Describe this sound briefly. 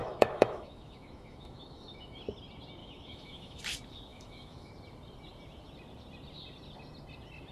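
A hand tool worked back and forth against a steel machete blade in rhythmic strokes, with a steady high ring over the strokes.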